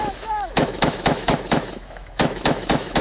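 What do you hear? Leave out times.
Close gunfire during a firefight.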